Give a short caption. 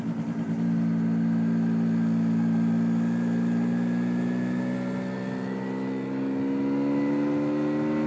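Single-cylinder two-stroke engine of an MZ ETZ 250 motorcycle heard onboard while riding, with wind noise on the microphone.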